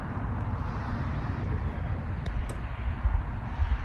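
Steady background hiss with a fluctuating low rumble, and two faint high ticks about two and a half seconds in.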